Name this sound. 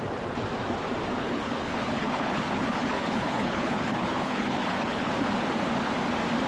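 stream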